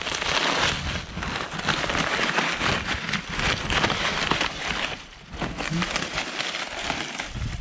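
Dry corn husks and leaves crackling and rustling in repeated bursts as ears of dried corn are snapped off the stalks and husked by gloved hands. A low rumble comes in near the end.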